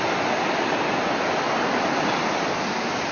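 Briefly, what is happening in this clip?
Ocean surf making a steady, even rush.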